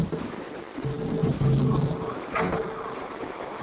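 A low voice making short humming sounds in the first half, then a single click about two and a half seconds in.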